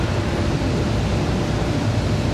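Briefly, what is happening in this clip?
Loud, steady factory-floor machinery noise: a continuous rumble and hiss with a low hum.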